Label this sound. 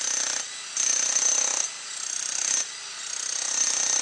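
demolition hammer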